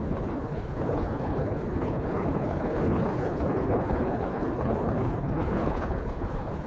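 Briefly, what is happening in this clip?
Motorcycle riding sound heard from a camera mounted on the bike: the engine runs under heavy wind rush on the microphone.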